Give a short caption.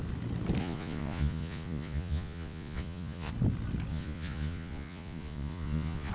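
Water sloshing and splashing in shallow water as a cast net is hauled in and gathered by hand.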